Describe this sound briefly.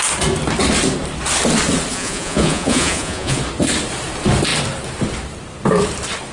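Irregular crunching, scuffing and rustling of debris underfoot.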